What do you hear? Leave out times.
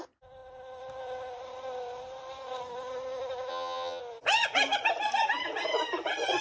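A run of animal calls.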